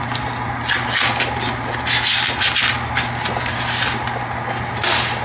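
Soft rustles and crinkles of a paper challenge sheet and a clear plastic cash sleeve being handled, in a few short bursts.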